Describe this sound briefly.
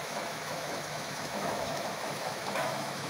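Rain falling steadily.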